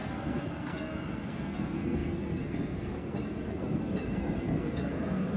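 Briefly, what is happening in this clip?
Korail 311000-series electric multiple unit passing over a level crossing: its motors whine in tones that rise in pitch as it gathers speed, over the rumble of the wheels on the rails.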